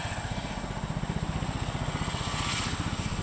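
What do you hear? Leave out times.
Helicopter rotors chopping in a rapid steady beat.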